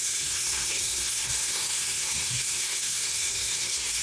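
Tap water running steadily onto a frog's back and into a stainless steel sink, an even splashing hiss.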